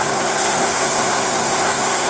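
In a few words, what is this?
CNC spindle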